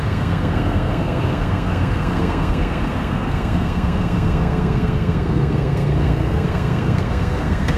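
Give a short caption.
Steady street-traffic rumble, with scattered sharp metallic clicks from a metal utensil striking a wok as corn kernels are stir-fried.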